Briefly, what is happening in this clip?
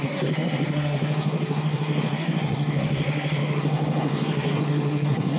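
Motorcycle engine running steadily at low revs with an even, regular pulse.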